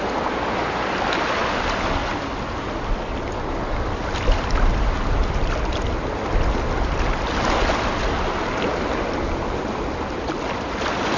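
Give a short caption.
Water washing and splashing, with wind gusting on the microphone: a steady rushing noise broken by a few short, sharp splashes or buffets.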